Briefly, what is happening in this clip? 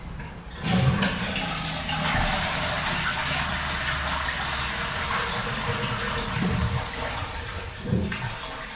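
Toilet flushing.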